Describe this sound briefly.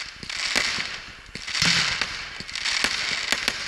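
Aerial firework display.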